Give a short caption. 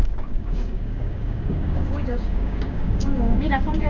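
City bus heard from inside the passenger cabin, setting off from a stop and driving.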